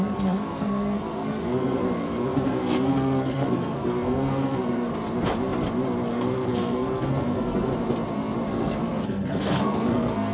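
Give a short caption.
Volvo 940 rally car's engine heard from inside the cabin, revving hard through the gears: the pitch climbs again and again and drops quickly at each upshift of the sequential gearbox. Repeated knocks and clatters come from the car running over the rough gravel road.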